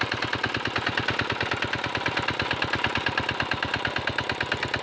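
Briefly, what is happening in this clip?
Two-wheel hand tractor's single-cylinder diesel engine running with a fast, even chugging while it drags its cage wheels through paddy mud.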